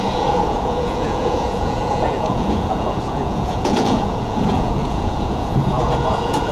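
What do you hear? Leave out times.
Cabin noise of a moving electric commuter train, heard from inside the car: a steady running rumble with a humming tone throughout. A few knocks from the wheels and car body come through it.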